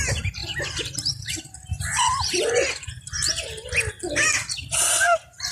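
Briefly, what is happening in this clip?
Domestic geese and their goslings calling while they forage: a steady scatter of short, high peeps from the goslings, mixed with lower calls from the adult geese.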